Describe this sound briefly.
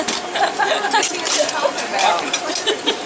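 Metal chains of a swing ride clinking and rattling in a string of sharp, irregular clinks as riders handle and settle into the hanging seats, over the chatter of voices.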